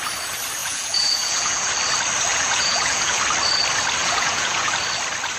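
Steady trickling, running water noise. It rises in from silence at the start and carries faint short high tones that recur every second or so.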